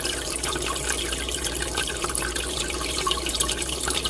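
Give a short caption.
Aquarium air bubbler: a steady stream of bubbles fizzing and splashing at the water surface, with small pops throughout over a low steady hum.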